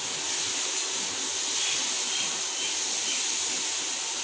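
Water with tea leaves and sugar heating in a stainless-steel saucepan on an electric cooktop, giving a steady hiss as it steams toward the boil.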